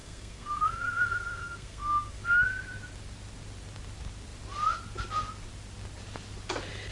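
A man whistling a short tune to himself in a few brief phrases, with a pause in the middle, then a single light knock near the end.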